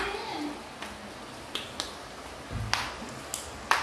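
Steady hiss of rain falling on an open tiled terrace, broken by about half a dozen irregular sharp taps.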